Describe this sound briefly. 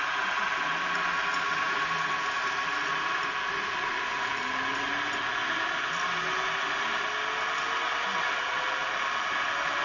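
Milling machine with a newly fitted spindle motor running steadily with a high whine.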